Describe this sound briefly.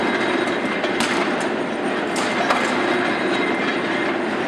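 Charcoal briquette press running: a loud, steady mechanical clatter, broken by a few sharp metallic clicks.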